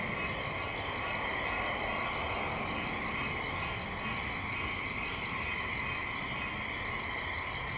features threatened frog species, the pine barrens tree frog, and the short call of a barred owl
Port Norris, NJ, USA, 29 April 2017, 21:15